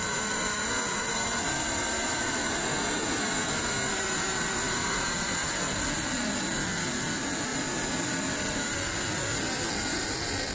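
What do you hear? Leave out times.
Loud, heavily distorted noise from a digitally processed effects soundtrack.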